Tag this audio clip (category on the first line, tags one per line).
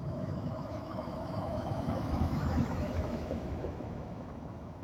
Sound effects > Vehicles
automobile
car
drive
driving
vehicle